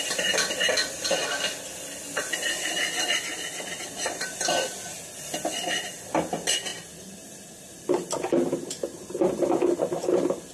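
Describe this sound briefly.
A metal spoon stirring and scraping chopped beans and carrots frying in butter in an open pressure cooker, the food sizzling, with sharp clinks and knocks of metal on the pot.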